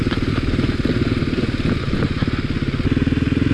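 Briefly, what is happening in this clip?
Motorcycle engine running at low speed with a fast, even pulse, with a few faint clicks scattered through it.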